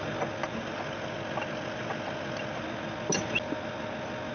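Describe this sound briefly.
Metal hand tools clinking and scraping against a truck's air dryer housing and valve block.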